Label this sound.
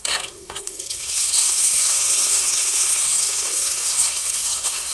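hot oil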